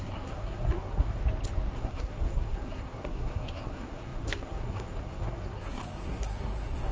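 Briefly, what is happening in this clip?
A person chewing a mouthful of rice and fried food, with many small, irregular mouth clicks and lip smacks.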